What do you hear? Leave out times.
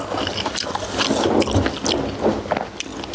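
Close-up chewing and wet mouth sounds of someone eating soft steamed pork skin: a run of short, irregular clicks and smacks over a steady low hum.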